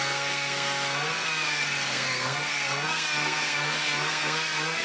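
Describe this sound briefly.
Two-stroke grass-trimmer engine running and throttled from a radio transmitter.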